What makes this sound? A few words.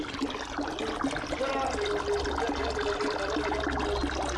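water trickle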